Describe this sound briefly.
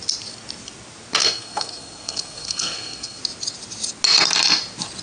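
Hard plastic pieces of a disassembled Rubik's 2x2x4 cube clicking and clattering as they are handled and fitted together.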